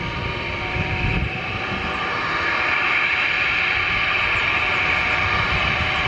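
Twin turbofan engines of a jet airliner running up for takeoff: a steady jet whine over a broad roar that grows louder about two and a half seconds in, as the thrust comes up.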